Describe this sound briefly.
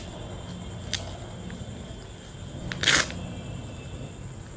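Hook-and-loop (velcro) straps on a leather motorcycle glove's cuff being pulled open, giving short ripping bursts.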